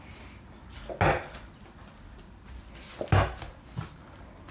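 Three loud thuds about a second and a half apart, each ringing briefly: a small rubber ball bouncing hard off a hard surface.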